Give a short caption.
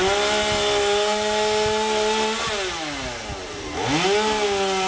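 Two-stroke gas chainsaw running in a tree, revved up to full speed and let back down to idle several times, as in a series of cuts, with a steady idle between the bursts.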